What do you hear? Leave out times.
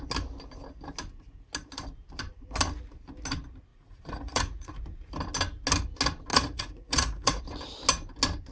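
Socket ratchet wrench clicking in short back-and-forth runs as it tightens the 14 mm bolts holding the valve spring compressor's rail.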